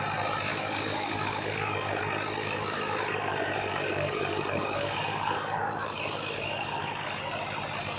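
Tractor diesel engine running steadily.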